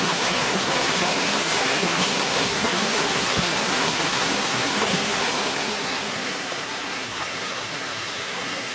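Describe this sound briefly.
Rushing water of a forest stream, a steady even hiss.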